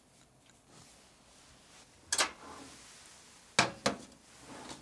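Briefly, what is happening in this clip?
Iris Ohyama microwave oven: the door is opened and a glass bowl is set inside with a few knocks and clatters, the door is shut, two button beeps sound, and the oven starts running with a steady low hum.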